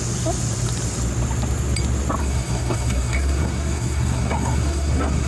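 A cross-beaked rooster pecking food from a hand-held plastic cup: light, irregular taps of beak on plastic, several in a few seconds.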